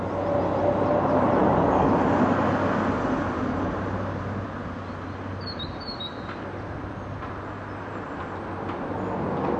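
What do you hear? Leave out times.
Rubbish sliding out of a tipped dump truck body, heard as two long swells of rushing noise.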